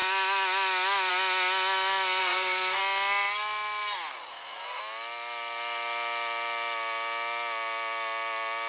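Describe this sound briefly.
Small gas engine of a push-through band sawmill running at high speed while the blade cuts through the log, its pitch sagging and picking back up a few times as the cut loads it.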